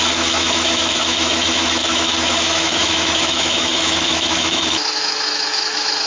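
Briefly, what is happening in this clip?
Electric drill motor running steadily at speed, spinning a metal can as the spinner head of a homemade cotton-candy maker.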